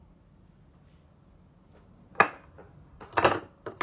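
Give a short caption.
Ceramic mug and plastic phone charger handled on a glass tabletop.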